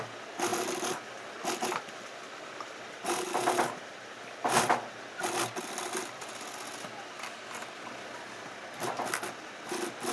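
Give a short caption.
Industrial single-needle sewing machine stitching sheepskin leather jacket panels in short runs of rapid stitches, starting and stopping many times as the pieces are fed and turned.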